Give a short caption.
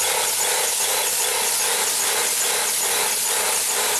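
Wagner Control Pro 250M airless paint sprayer running while paint is sprayed: a steady mechanical drone with a fast pulse and a spray hiss.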